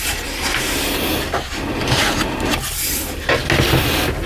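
Paper pages of a softcover book being turned and rubbed by hand: a soft rustling with a few light taps, louder near the end.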